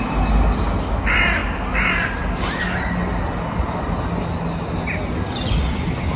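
A crow cawing twice in quick succession about one and a half seconds in, over the low rumble of a train far down the line.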